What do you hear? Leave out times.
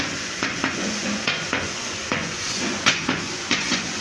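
Hammer tapping a wooden block laid on a fretwork pattern to bed it into the molding sand of a casting flask.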